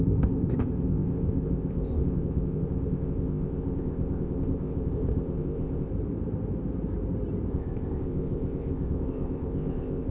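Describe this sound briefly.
Steady cabin noise of a passenger airliner in flight: a constant low rumble of engines and airflow heard from inside the cabin.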